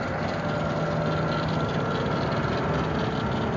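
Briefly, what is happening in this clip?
Double-decker bus driving past close by and pulling away, its engine and drivetrain running with a steady whine over road noise.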